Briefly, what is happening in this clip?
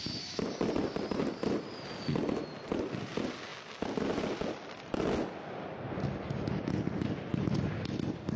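Professional firework display: a dense, unbroken run of bangs and crackling from many fireworks bursting in quick succession.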